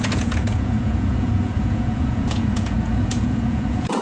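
Steady low mechanical hum, with a few soft taps and crinkles near the start as powder is shaken from a foil packet into a glass bowl. About four seconds in the hum cuts out and a hissier noise takes over.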